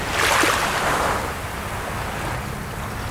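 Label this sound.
ocean waves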